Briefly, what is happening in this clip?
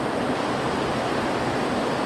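River water rushing steadily over a rocky bed, an even unbroken noise.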